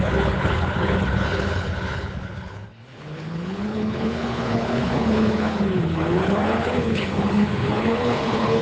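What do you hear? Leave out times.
Jeep engines revving hard through a mud pit.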